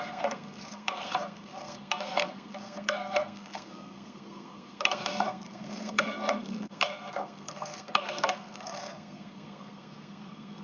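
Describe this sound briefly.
A spoon stirring milk in a cooking pot, scraping against the pot in a run of irregular strokes.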